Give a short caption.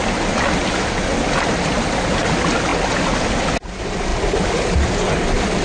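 Shallow river running over stones.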